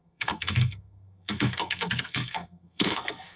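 Typing on a computer keyboard: quick runs of keystrokes in about four bursts, with short pauses between them. A faint steady low hum lies underneath.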